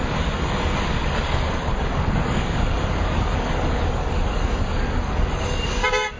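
Heavy city street traffic: a bus, cars and a fire engine passing close, a steady rumbling noise. Near the end comes one short vehicle horn honk.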